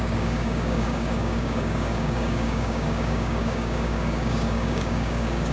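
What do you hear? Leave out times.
Steady low room hum with a few faint steady tones, unchanging in level.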